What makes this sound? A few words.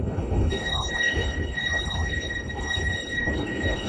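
subway train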